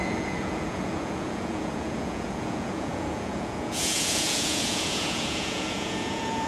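SMRT C751B metro train standing at the platform, its equipment giving a steady hum. About four seconds in, a sudden loud hiss of air starts and fades away over the next few seconds.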